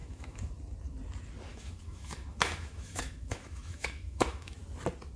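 Tarot cards being handled, faintly: a handful of scattered soft taps and snaps, over a low steady hum.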